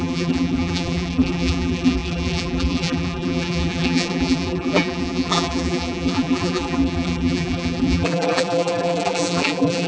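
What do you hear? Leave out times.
Handling sounds of fiberglass antennas and a cardboard shipping tube on a workbench: a few light knocks and clicks.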